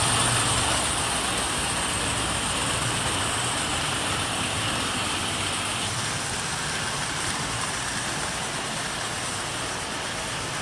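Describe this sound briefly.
00 gauge model trains, among them a Bachmann V2, running on the track.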